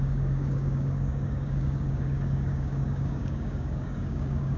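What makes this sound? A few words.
boat engine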